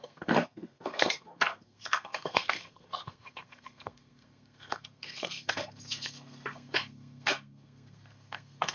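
Craft supplies being handled on a desk: irregular small clicks, taps and crinkly rustles, busiest about halfway through, over a faint low hum.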